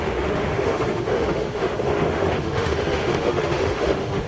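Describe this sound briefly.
Wind buffeting the microphone over the wash of small breaking waves around sea kayaks in the surf, a steady rushing noise.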